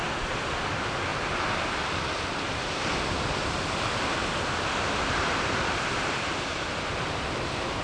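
Ocean surf washing steadily onto the beach, an even rushing noise with no animal calls.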